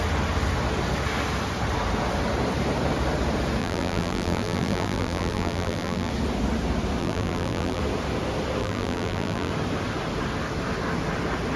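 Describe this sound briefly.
Istobal M'Start rollover car wash running its brush wash: spinning wash brushes and spraying water make a steady rush over the car.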